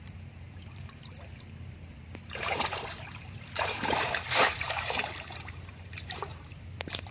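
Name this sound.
water splashing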